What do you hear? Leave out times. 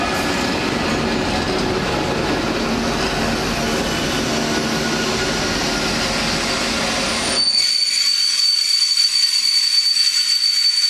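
Night-train coaches rolling slowly past at close range during shunting, with a loud even rolling rush.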